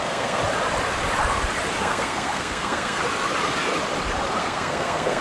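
Shallow stream water rushing steadily over rocks below a small waterfall.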